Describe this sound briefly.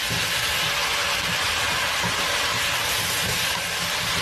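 Sweet potato and leek chunks sizzling in a stainless steel pot while being stirred with a wooden spoon, with a steady hiss throughout and four sharp knocks of the spoon against the pot.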